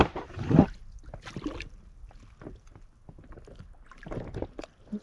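Water splashing, with irregular knocks and clatter, as a hooked carp is brought to the surface and scooped into a landing net; the loudest splashes come in the first second.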